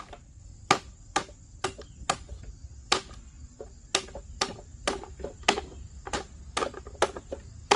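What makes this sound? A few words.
scraping and knocking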